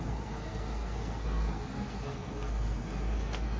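Outdoor street background noise: a low, uneven rumble with a faint haze over it, and a single sharp click about three and a half seconds in.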